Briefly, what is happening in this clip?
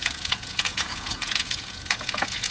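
Mackerel fillets sizzling and crackling in a frying pan over a gas flame, a dense stream of small pops and spits.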